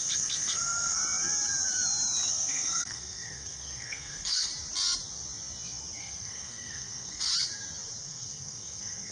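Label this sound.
birds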